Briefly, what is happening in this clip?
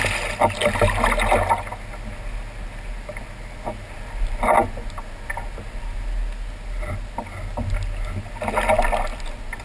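Water slapping and splashing against a plastic kayak hull while a hooked salmon is played beside the boat.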